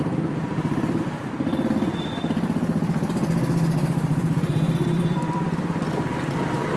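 Small vehicle engine running with a fast, even putter amid street traffic, swelling a little about one and a half seconds in.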